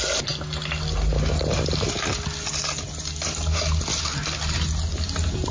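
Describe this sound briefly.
Scorpions sizzling as they fry in an aluminium pot, stirred with wooden chopsticks that tap and scrape against the metal.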